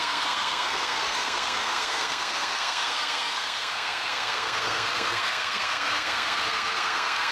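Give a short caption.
H0-scale model trains running past on layout track: a steady rolling rattle of metal wheels on the rails and over the rail joints.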